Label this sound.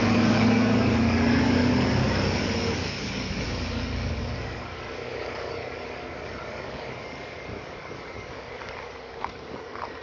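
truck engine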